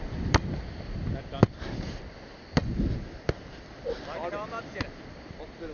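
A beach volleyball being struck by players' hands and forearms during a rally: a series of about five sharp smacks, roughly a second apart. A short call from a player comes partway through.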